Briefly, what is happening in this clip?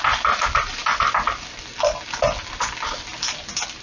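Plastic slotted spoon scraping and clattering against a stainless steel frying pan in irregular strokes as diced vegetables and tomato paste are stirred, over a faint sizzle of frying.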